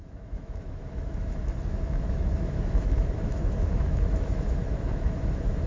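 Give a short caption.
Semi-truck cab noise while cruising at highway speed.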